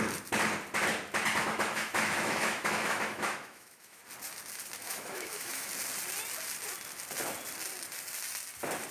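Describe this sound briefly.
Diwali sparklers fizzing and crackling, with sudden bangs of firecrackers.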